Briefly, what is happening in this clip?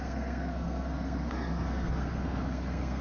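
Diesel engine of a Hyundai 170W-9S wheeled excavator running steadily as the machine moves off slowly.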